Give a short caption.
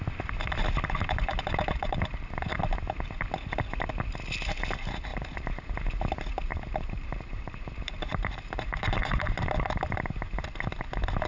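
Rigid singlespeed 29er mountain bike descending fast over bumpy dirt and grass: tyre rumble with many sharp rattles and knocks as the unsuspended bike hits bumps, and wind buffeting the microphone.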